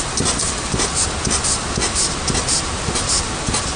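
Pen writing: a run of short, light strokes over a steady background hiss.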